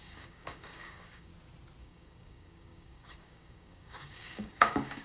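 Paper picture book being handled: a faint rustle of pages and small clicks as it is opened and lifted, then a short cluster of knocks and rustles about five seconds in as it is lowered back onto the table.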